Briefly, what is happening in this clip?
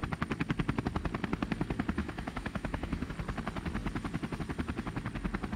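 Rotor blades beating in a steady, rapid rhythm, like a helicopter in flight, swelling slightly in loudness now and then.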